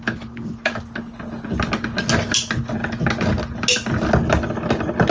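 Hand-cranked die-cutting machine being turned, its gears and rollers clicking unevenly as the cutting plates with the metal die go through, with sharper clicks about two and a half and four seconds in.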